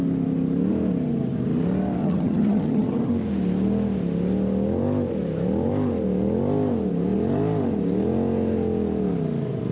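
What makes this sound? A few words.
UTV engine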